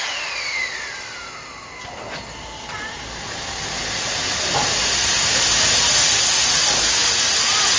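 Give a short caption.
Japanese C62-class steam locomotive (a 4-6-4 Hudson) gives a short whistle.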